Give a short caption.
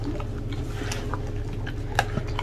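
A Welsh corgi chewing and biting at a whole raw chicken in a stainless steel bowl.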